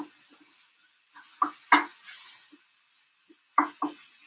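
Wooden spoon stirring greens in a skillet, knocking against the pan in a few short pairs of taps.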